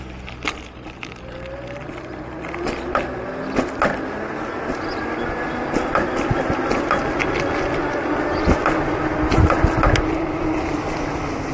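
Aipas C2 e-bike rolling along a cracked concrete street, its tyres knocking irregularly over the slab joints and cracks, with a steady rolling rumble and wind on the microphone.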